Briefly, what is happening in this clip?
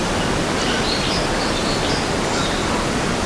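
Outdoor ambience: a steady wash of noise with small birds chirping on and off.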